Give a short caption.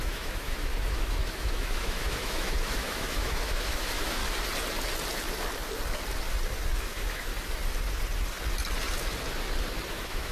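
Steady rushing noise with a deep rumble beneath it and a few faint crackles, part of an electroacoustic soundtrack.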